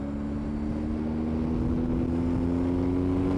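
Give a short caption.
BMW R 1250 GS Adventure's boxer twin running through an Akrapovič exhaust at motorway speed.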